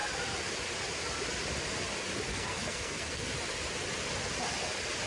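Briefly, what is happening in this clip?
Steady rush of falling water from the Ranmudu Ella waterfall into its rock pool.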